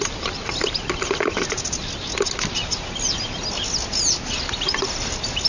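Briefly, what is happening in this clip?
Small birds chirping and calling over a faint background hiss.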